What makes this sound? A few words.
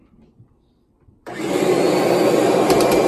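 vacuum cleaner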